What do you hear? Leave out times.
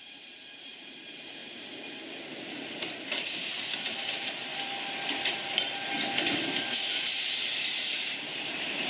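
Sawmill machinery running.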